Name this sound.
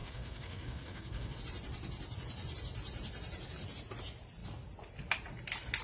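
pencil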